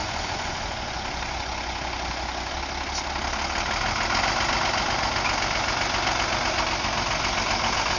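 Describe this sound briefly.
1991 Ford L8000's six-cylinder diesel engine running steadily.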